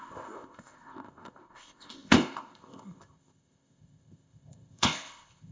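Hands squeaking and rubbing on a liquid-filled rubber balloon, a sharp snap a little over two seconds in, then the snip of scissors cutting through the balloon's neck about five seconds in.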